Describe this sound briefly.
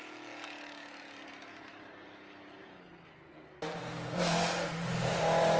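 Historic rally cars at full throttle, one after another. Each engine revs up in a rising whine and drops back at every gear change, over and over.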